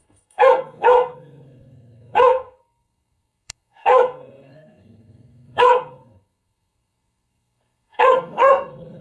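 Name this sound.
dog, duck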